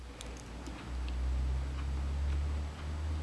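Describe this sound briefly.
Small metal hand tools, tweezers and a fine screwdriver, clicking and scraping against a camera body as the leatherette covering is pried up and peeled back. The clicks are scattered.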